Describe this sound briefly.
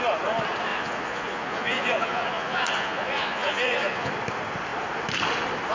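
Football players calling and shouting to each other during play, with the sharp thuds of a ball being kicked now and then.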